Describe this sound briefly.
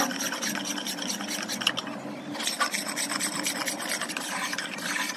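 Wood rasp scraping along a teak walking stick as it is shaped.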